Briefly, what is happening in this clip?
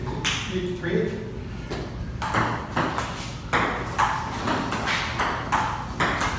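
Table tennis rally.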